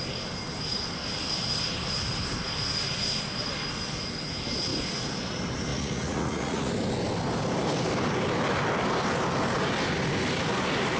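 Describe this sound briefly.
Panavia Tornado's twin RB199 turbofan engines spooling up on the runway ahead of the take-off roll.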